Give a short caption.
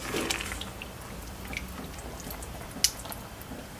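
A wooden spoon stirring thick tomato-and-bean chili in a stainless steel pot on the stove.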